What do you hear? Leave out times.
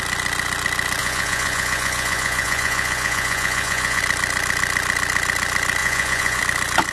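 A 1.9 TDI diesel engine with a rotary injection pump idles with a steady, fast diesel clatter, heard close up in the engine bay while the pump's fuel-quantity adjuster is tightened.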